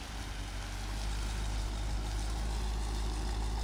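Jeep Grand Cherokee Trackhawk's supercharged 6.2-litre Hemi V8 idling steadily with a low rumble as the SUV rolls up toward the starting line.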